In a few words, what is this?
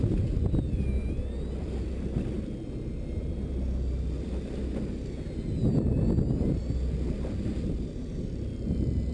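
boat engine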